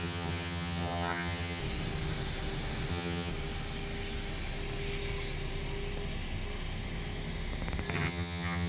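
Steady mechanical hum of running machinery, with a few light clicks and knocks of handling near the end.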